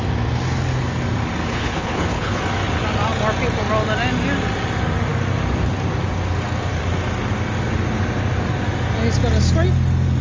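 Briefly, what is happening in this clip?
Car engines running at a car meet.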